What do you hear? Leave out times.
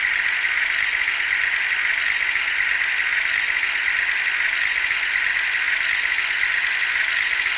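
An OO gauge model Class 52 Western diesel locomotive's ESU sound decoder plays a steady diesel engine sound through its small onboard speaker as the locomotive runs slowly along the track.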